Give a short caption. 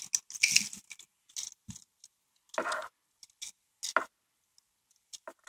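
Plastic clicks, scrapes and wire rustling from hands working a GM E38 PCM wiring-harness connector and its bundle of wires: an irregular string of short, sharp clicks and brief scrapes.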